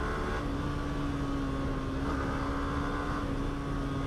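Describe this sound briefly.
Yamaha R15 V3 motorcycle's single-cylinder engine pulling in gear, its note rising slowly.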